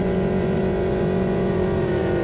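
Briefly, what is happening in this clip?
Ram 1500 pickup's Hemi V8 revving hard during a burnout, the rear tyre spinning on pavement.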